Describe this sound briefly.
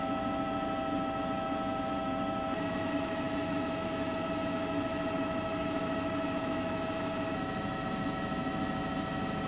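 Steady helicopter turbine and rotor drone heard from inside the aircraft, with several high whining tones over a noisy hum. The pitch of the tones shifts slightly at each cut.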